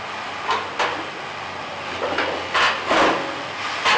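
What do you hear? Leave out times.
Volvo tracked excavator's diesel engine running with a steady hum while it tears into a building.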